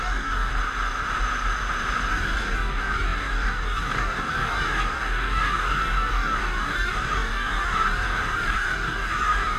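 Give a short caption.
Steady wind rush over an onboard GoPro microphone at track speed on a motorcycle, with the bike's engine faint underneath, its pitch falling a couple of times.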